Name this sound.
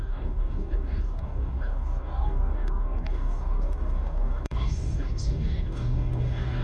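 car interior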